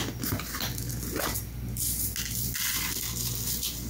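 Dry breadcrumbs poured from a canister into a bowl: a soft hiss about three seconds in, after a few light clicks from handling the canister. Faint throughout.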